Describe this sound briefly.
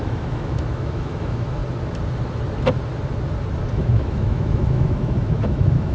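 Steady low rumble of a car's engine and tyres on a snowy road, heard from inside the cabin, with a few faint ticks.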